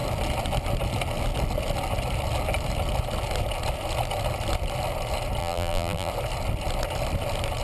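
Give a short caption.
A cyclocross bike ridden fast over grass, heard from a handlebar-mounted action camera: a steady rumble of wind on the microphone and tyres and frame on rough ground.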